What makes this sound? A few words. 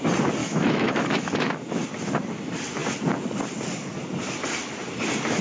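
freight train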